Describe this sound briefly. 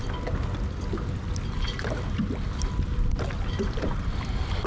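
Small fishing boat under way on its electric trolling motor: steady low wind and water noise, with scattered light knocks and clicks.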